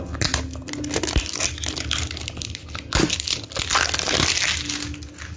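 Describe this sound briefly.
Clear plastic wrapping crinkling and tearing as it is pulled off small rolls of sticker tape by hand, in many short crackles.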